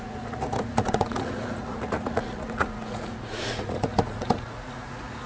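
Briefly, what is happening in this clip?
Scattered clicks and light rattles of the rubber air intake boot and its plastic fittings being wiggled and worked loose by hand, over a faint steady low hum.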